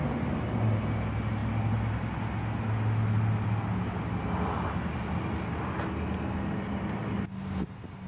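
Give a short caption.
2011 Hyundai Sonata Hybrid's 2.4-litre four-cylinder gasoline engine running at idle, its low note stepping up and down in pitch a few times. At idle this hybrid runs the engine only now and then, to keep the battery charged.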